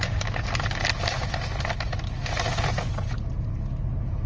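Paper takeout bag rustling and crinkling as food is taken out of it, busiest for the first three seconds, over a steady low hum of the car.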